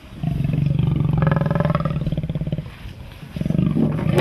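Leopard growling as it comes round from anaesthesia: two long, rough growls, the first about two seconds long and the second shorter near the end.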